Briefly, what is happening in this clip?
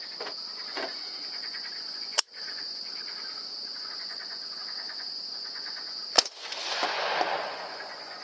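A .300 Blackout rifle firing.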